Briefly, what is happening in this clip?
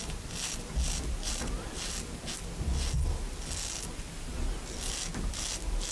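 Double-edge safety razor (TATARA Masamune) cutting stubble on lathered skin: a series of short rasping strokes, with a few dull bumps that are the loudest moments.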